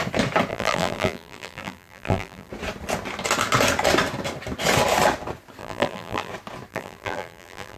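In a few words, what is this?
toy packaging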